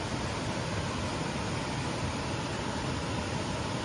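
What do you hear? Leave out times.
Waterfall.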